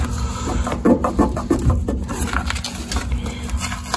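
Masking tape being peeled back and pressed down on a metal pipe, crinkling and rustling, with a few short squeaks about a second in.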